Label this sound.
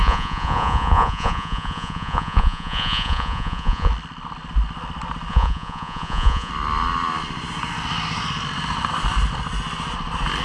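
motorcycle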